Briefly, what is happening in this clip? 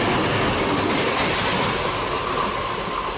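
Two coupled double-deck TER electric multiple units (Z 23503/04 and Z 26443/44) passing on the line.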